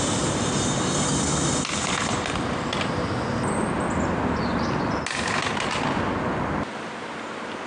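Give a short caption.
A cheap plastic-cased handheld multimeter dropped onto paving stones in a drop test, hitting with a sharp clatter and bouncing.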